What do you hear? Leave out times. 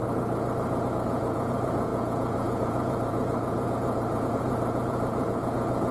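Diesel tractor engine idling steadily, with a constant multi-toned drone.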